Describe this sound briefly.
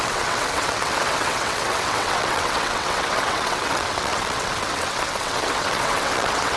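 Heavy rain falling steadily on a paved road and grass, an even hiss that barely changes.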